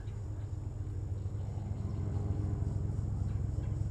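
A steady low motor rumble with a low hum, getting slightly louder.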